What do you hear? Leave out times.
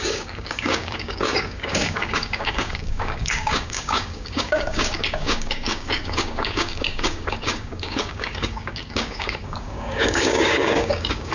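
A person chewing and biting food close to the microphone, with irregular crunching and crackling over a steady low hum.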